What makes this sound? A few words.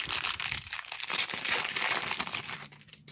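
foil wrapper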